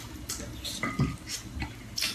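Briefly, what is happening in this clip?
Eating sounds.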